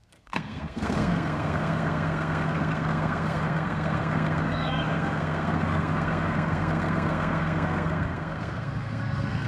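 A tractor's diesel engine comes in suddenly about half a second in and then runs steadily at idle.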